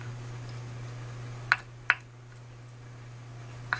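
Kitchen knife slicing through soft buckwheat jelly and knocking on a wooden cutting board: three sharp taps, two close together in the middle and one near the end.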